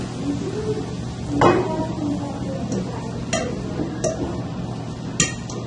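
A utensil knocking and scraping against a frying pan as cooked spaghetti squash is emptied from it into a baking dish: one sharp clink a little under one and a half seconds in, then a few lighter taps.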